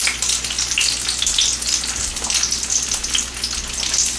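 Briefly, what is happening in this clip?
Frozen jumbo dumplings (wanggyoja) sizzling in oil in a frying pan, just flipped.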